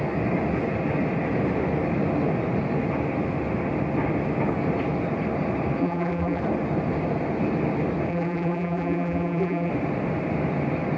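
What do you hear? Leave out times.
Passenger train at speed, heard from inside the carriage: steady running noise of the wheels on the track with a constant hum.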